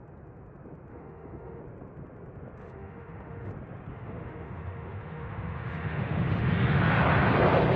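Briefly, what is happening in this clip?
Rockwell B-1B Lancer's four turbofan engines in afterburner on takeoff climb. The jet noise builds slowly from a distant rumble.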